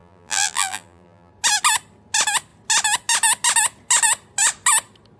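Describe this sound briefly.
A dog chewing a squeaky toy ball.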